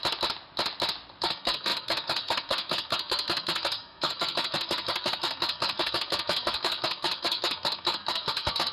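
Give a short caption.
Tippmann 98 Platinum Series paintball marker on a compressed-air tank, firing through a 12-inch ceramic barrel.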